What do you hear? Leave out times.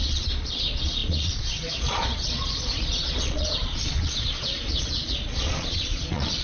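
Birds chirping in a continuous dense high chatter, with a few sharp knocks scattered through it.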